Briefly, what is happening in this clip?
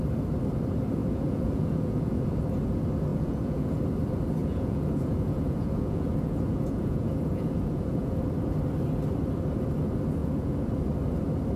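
Steady cabin noise of an Airbus A320 in flight, heard from a window seat: the low drone of the engines and airflow at a constant level, with a steady hum running through it.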